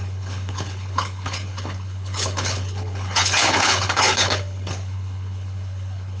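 Metal utensil clinking and scraping against a steel plate while pieces of dried mango leather are cut and moved about: scattered clicks at first, then a dense flurry of clatter about three and a half to four and a half seconds in.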